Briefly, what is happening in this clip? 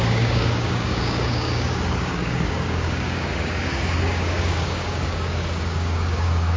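Street traffic passing on a busy multi-lane road: cars and vans driving by with tyre noise and engine hum.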